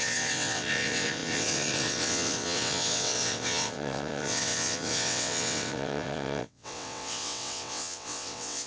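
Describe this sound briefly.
A scroll saw cutting a thin template sheet.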